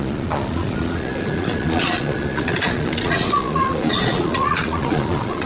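Cutlery clinking and scraping against dishes while eating: a scattering of short clinks, the sharpest about two and a half seconds in.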